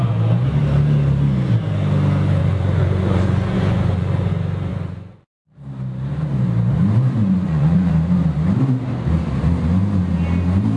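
Ferrari 458 Italia's V8 engine running at low revs as the car rolls slowly, its pitch wavering a little with light throttle. The sound cuts out briefly about halfway through, then returns.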